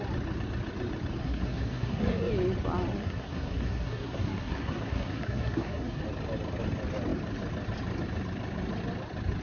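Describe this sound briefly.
Safari bus engine running steadily with a low rumble, heard from inside the bus cabin, with passengers' voices now and then.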